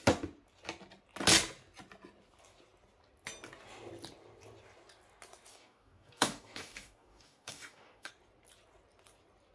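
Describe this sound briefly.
Metal spoon clinking against a stainless steel bowl while the last of the sambar and idli is scooped out, in sharp, separate clinks scattered through.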